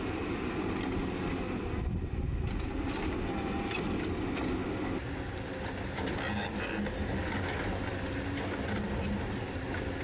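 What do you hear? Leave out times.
CAT 320D hydraulic excavator working: its diesel engine runs steadily under load while the steel bucket scrapes and knocks against loose breccia stone.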